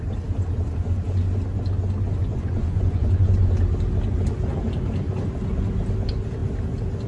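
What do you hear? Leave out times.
Panasonic NA-FD10X1HRM top-load inverter washer spinning its drum in the spin after the first rinse, water draining off the load. A motor whine rises slowly as the tub speeds up, over a low rumble.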